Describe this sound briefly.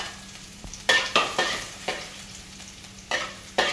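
Meat and vegetables stir-frying in a metal wok: a metal spatula scrapes and clacks against the pan many times over a sizzle.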